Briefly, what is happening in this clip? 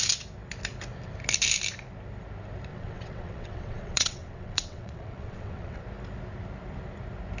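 Metal clinks and rattles of brake pads and a caliper piston compressor tool handled against a dirt bike's front brake caliper.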